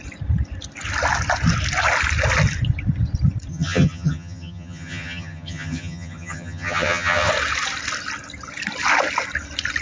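Swimming-pool water splashing and trickling as swimmers move through it, in two stretches about a second or two in and again near the end.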